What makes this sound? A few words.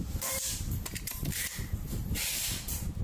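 air rifle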